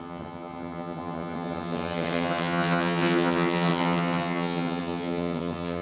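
A motor vehicle passing by: engine and road noise swell up over a couple of seconds, peak in the middle, then fade away, over steady background noise.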